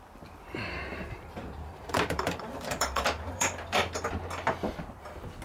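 Clicks and knocks of a wall-mounted flat-screen TV being pulled out on its double-arm swing-out mount, coming in a run from about one and a half seconds in.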